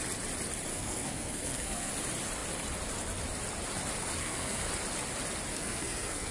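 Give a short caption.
Floodwater of a swollen river rushing past: a steady noise of water.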